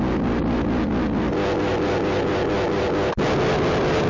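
A bell sound clip put through heavy audio effects: loud, distorted and clipped, its pitch warbling, with a steady pulsing flutter. It drops out for an instant near the end as one effect cuts to the next.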